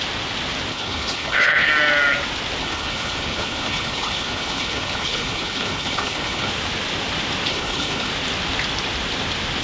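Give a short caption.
Steady rain falling on garden plants and leaves, an even hiss.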